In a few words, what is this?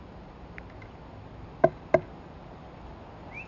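northern cardinal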